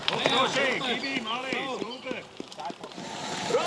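Voices calling out in quick, short, repeated shouts. They die away about halfway through and pick up again near the end.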